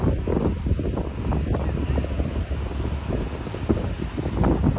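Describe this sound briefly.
Wind noise on the microphone: a continuous low rumble with rapid, irregular buffeting.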